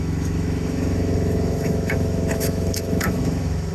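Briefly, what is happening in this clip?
Kenworth T660 semi truck's diesel engine idling steadily.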